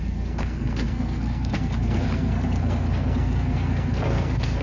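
A 1958 Rambler Super's engine idling with a steady low hum. A few light clicks and knocks sound over it.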